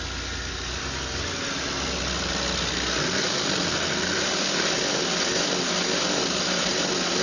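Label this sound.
diesel engine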